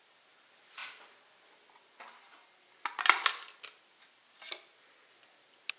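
Foil seal on a Cavendish & Harvey Sour Lemon Drops tin crinkling and tearing as it is peeled back, in several short bursts, the loudest about three seconds in. A few small clicks follow near the end.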